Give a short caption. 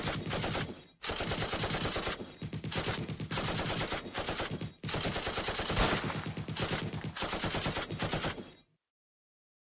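Sustained automatic gunfire.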